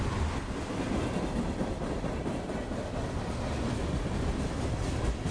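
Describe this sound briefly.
Freight train cars rolling past at speed: tank cars, a covered hopper and autorack cars. A steady, loud rumble of steel wheels on the rails, with scattered clicks over the rail joints.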